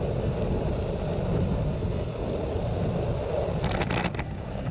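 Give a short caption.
Steady wind rush on the microphone and tyre rumble from a bicycle rolling along a paved path.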